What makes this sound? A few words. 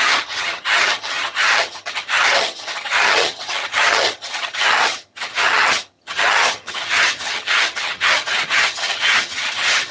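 brush scrubbing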